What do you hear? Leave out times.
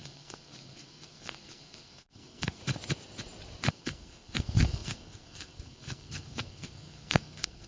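Knife blade scraping shavings off a piece of tinder fungus on a wooden stump.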